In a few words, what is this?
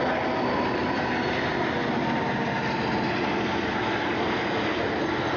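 freight train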